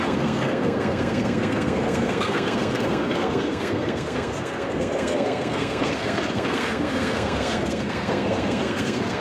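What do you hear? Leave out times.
Loaded propane tank cars of a freight train rolling past close by: a steady rumble of steel wheels on rail with clicks over the rail joints.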